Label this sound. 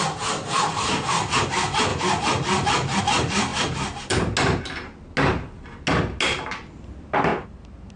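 saw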